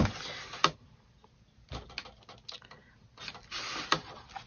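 Handling noises from an encaustic painting iron and a sheet of heavy paper on a worktable. A knock with a short scraping rush comes just after the start, then a sharp click, another knock about two seconds in, and a longer sliding rush near the end.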